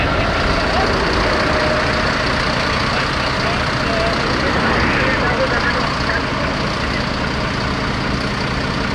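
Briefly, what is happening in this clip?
Fire-engine diesel engines idling, a steady hum with a thin high whine above it.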